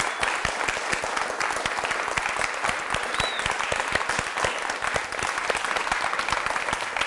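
A small seated audience applauding steadily.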